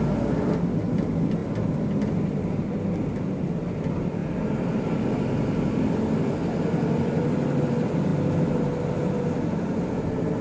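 A bus's engine running steadily as it drives along, heard from inside the driver's cab, with road noise and a few light rattles.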